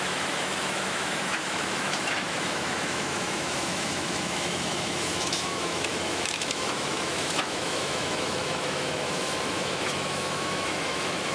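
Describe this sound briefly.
Diesel engines of heavy earth-moving machinery, an excavator and a wheel loader, running steadily under load as they dig and load mud and wood debris.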